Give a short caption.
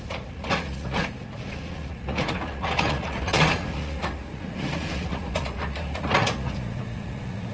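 Sany SY75C mini excavator's diesel engine running steadily while the boom and bucket are worked, with repeated sharp metal clanks and knocks from the bucket and arm linkage.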